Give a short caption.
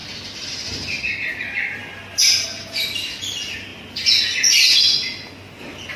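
Lovebird chick, about 17 days old, giving short, high chirping calls again and again at irregular intervals, a few of them sharper and louder.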